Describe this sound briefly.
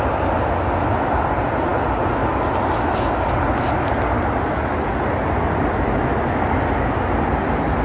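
Steady outdoor rumble and hiss that holds an even level throughout, with a few faint high chirps.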